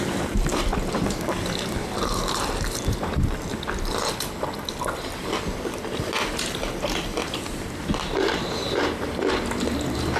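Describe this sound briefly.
Close-miked chewing and crunching as two people eat fried chicken, rice and raw vegetables, with irregular bites and wet mouth clicks.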